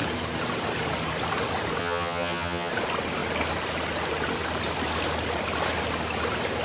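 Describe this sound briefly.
Steady running-water noise, like a flowing stream.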